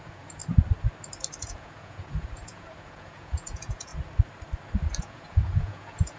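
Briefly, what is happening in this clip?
Irregular, fairly faint clicks of a computer mouse and keyboard keys being pressed while drafting in CAD software, with soft low thumps between the sharper ticks.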